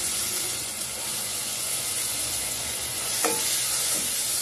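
Grated carrot and fried onion sizzling in hot mustard oil in an aluminium pan, stirred with a wooden spatula, with one brief knock about three and a half seconds in.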